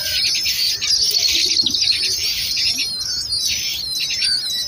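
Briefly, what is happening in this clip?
Nestlings begging at the nest with a dense chorus of rapid, high-pitched squeaking calls while a parent bird feeds them.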